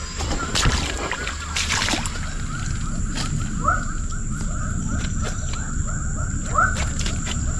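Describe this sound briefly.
Footsteps crunching and rustling through dry palm fronds, sticks and forest debris.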